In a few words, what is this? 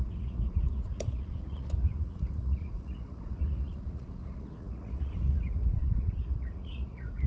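bird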